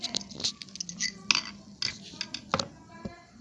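Handling noises: a dozen or so irregular sharp clicks and light clinks of plastic and metal being picked up and set down, with no blower running.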